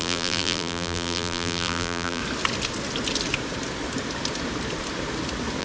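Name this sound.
water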